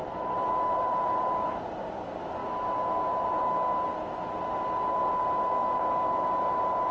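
Hallicrafters SX-71 shortwave receiver's speaker giving a steady high-pitched test tone over a bed of hiss: the signal generator's modulated carrier tuned in at 3 megahertz. The loudness swells and dips a few times.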